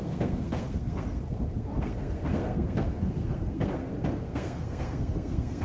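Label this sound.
train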